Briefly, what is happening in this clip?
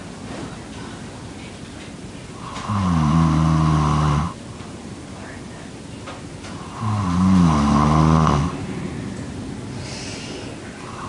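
An elderly woman snoring.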